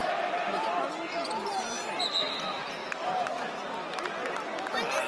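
A basketball bouncing on an arena's hardwood court during play, under the chatter of many spectators' voices in the stands.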